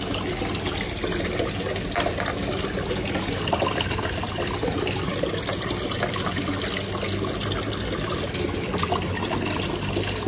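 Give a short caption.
Aquarium water trickling steadily.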